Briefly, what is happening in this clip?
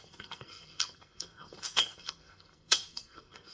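A person chewing raw tomato close to the microphone: wet mouth smacks and clicks at irregular intervals, a few of them louder.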